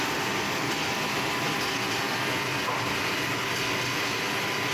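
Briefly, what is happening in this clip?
Camphor tablet packaging machine running steadily: a continuous mechanical whirr and clatter with a few steady tones through it.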